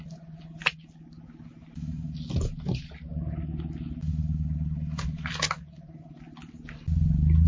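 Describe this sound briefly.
Car tyre rolling slowly over small plastic bottles, a paper bucket and plastic toys, crushing them: a string of sharp cracks, pops and crunches over the low hum of the car's engine. The hum starts and stops abruptly several times.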